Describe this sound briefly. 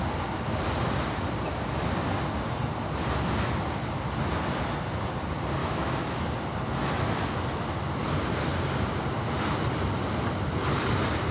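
Steady running noise of a train heard from inside the carriage as it crosses a steel truss bridge: an even rumble of wheels on rail.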